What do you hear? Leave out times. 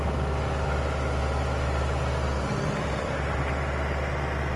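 Kubota M9000 tractor's four-cylinder diesel engine idling steadily.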